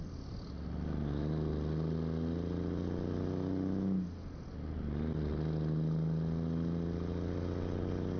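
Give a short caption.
Semi-truck diesel engine pulling away and accelerating through the gears.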